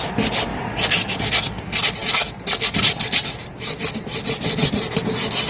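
Quick, irregular rubbing and scraping strokes of a hand and small tool against the bearing hub of a washing machine's plastic tub as the rubber oil seal over the new bearing is worked into place.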